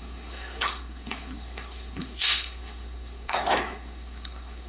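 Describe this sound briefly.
Snow crab leg shells cracked and snapped apart by hand, in separate sharp cracks.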